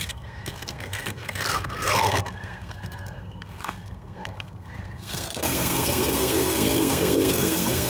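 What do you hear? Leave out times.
Scraping and clicking of a hand tool working wet sludge and roots out of a crumbling concrete septic distribution box and into a bucket.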